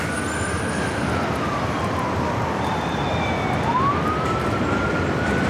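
An emergency vehicle's siren wailing. Its pitch rises a little, falls slowly, then climbs quickly again about four seconds in, over a steady rush of noise.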